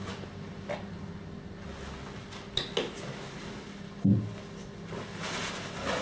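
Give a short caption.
Close handling sounds.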